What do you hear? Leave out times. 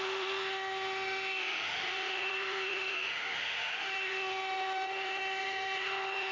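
One-step hot air brush (hair dryer and styler) running: a steady motor whine over a rush of air.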